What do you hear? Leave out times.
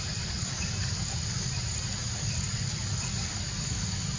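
Steady outdoor background: a low rumble, with a faint, high, unbroken insect buzz above it.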